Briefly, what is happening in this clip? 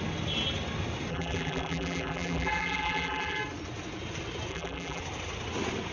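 Busy road traffic noise.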